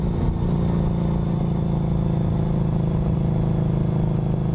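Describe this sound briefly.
2008 Harley-Davidson Night Rod Special's liquid-cooled V-twin engine and exhaust, heard close from the rear footpeg while riding.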